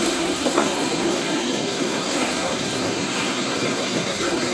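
Shop vacuum running with a steady hum, its hose nozzle sucking sawdust out of a freshly CNC-carved walnut board.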